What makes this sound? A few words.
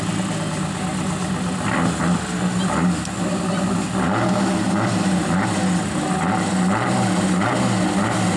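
race car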